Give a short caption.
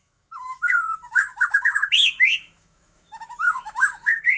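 White-rumped shama singing loud, varied phrases with short pauses between them.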